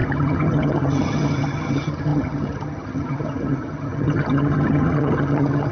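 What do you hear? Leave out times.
Underwater sound of a scuba diver breathing through a regulator.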